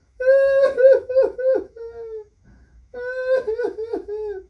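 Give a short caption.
A person wailing and sobbing in pretend distress.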